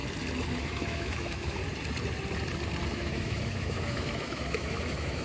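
Steady, faint outdoor ambience of water flowing along a rice-field irrigation ditch, with a low rumble underneath and a few faint short tones.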